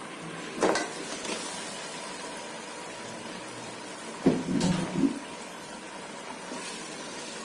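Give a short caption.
Pieces of boal catfish sizzling as they fry in a pot of hot oil and spice paste, a steady sizzle throughout. A few knocks and clatters come as the fish is tipped in and stirred with a wooden spatula against the pot.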